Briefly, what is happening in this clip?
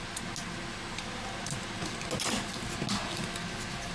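Plastic middle frame of an LG X Power 2 phone being pressed down onto the handset, its clips snapping into place.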